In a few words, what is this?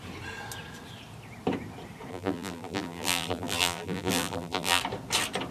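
ratchet wrench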